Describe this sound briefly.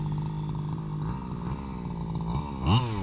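Petrol two-stroke engine of a large-scale HPI Baja RC buggy idling.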